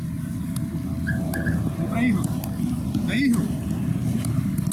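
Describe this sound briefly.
Five-a-side football match sounds: distant players' shouts and calls over a steady low rumble, with a few sharp knocks of the ball being kicked.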